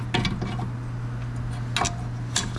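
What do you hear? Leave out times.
Light metallic clicks, taps and rubbing as new brake pads and caliper-bracket hardware are handled and seated on a Mercedes rear brake. A steady low hum runs underneath.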